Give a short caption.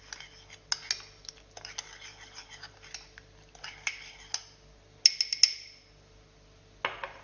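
A metal teaspoon stirring yeast into water in a small ceramic bowl, light scraping and clinking against the bowl.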